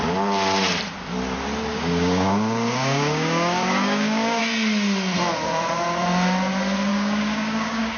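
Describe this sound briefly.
Honda Civic FN2 Type R's 2.0-litre four-cylinder VTEC engine pulling away under acceleration.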